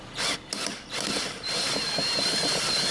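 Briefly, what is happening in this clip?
Power drill running steadily with a thin high whine, spinning a stripped, rusted chain-plate nut against a hacksaw blade to cut the bolt off.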